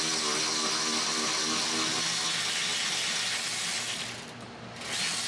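Power ratchet running, backing out a bolt on the drive shaft's carrier bearing: one long run of about four seconds, a short break, then a second run of about a second near the end.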